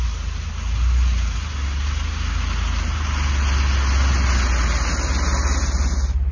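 Ford F-150 pickup idling with a steady low exhaust rumble. A rushing hiss builds over several seconds and then cuts off suddenly near the end.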